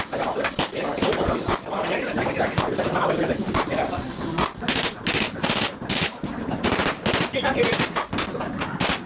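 A rapid, irregular run of sharp knocks: a Bostitch pneumatic flooring nailer struck with its mallet, driving fasteners through engineered hardwood planks into the subfloor.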